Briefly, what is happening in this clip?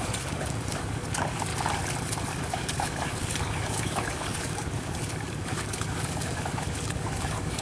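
Wet mud and water sloshing and splashing as a pair of bullocks drag a wooden leveling board through a flooded paddy field, with many small splashes and a few louder ones over a steady hiss.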